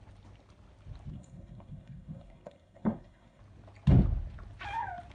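Dog eating egg from a plastic bowl on the floor, with soft repeated chewing sounds, a knock about three seconds in and a loud thump about four seconds in, followed by a short falling tone.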